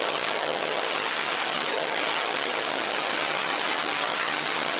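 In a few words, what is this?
flowing water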